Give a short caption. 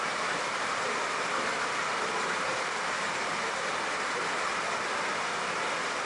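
Rain falling steadily, an even hiss with no separate drops standing out.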